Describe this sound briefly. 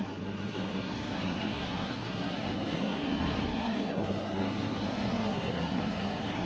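Motorbike riding along a dirt and gravel road: steady engine and road noise.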